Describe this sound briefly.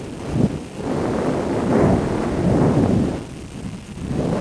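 Wind buffeting the microphone of a camera riding on a stratospheric balloon payload.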